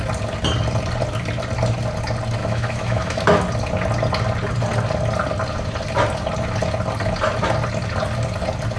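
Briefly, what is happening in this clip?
Kitchen tap running steadily into a sink, under a low steady hum. Scattered short clinks come from a spoon knocking against steel pots as they are stirred.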